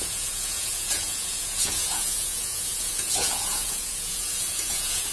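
Goat head meat being stirred with a metal ladle in a hot pressure cooker: a steady sizzle, with scattered clicks and scrapes of the ladle against the pot.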